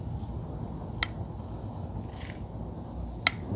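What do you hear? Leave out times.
Honda Rebel 1100 front fork being pumped in freshly poured fork oil to bleed the air out.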